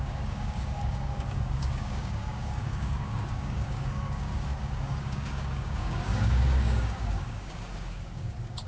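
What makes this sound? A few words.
boat engine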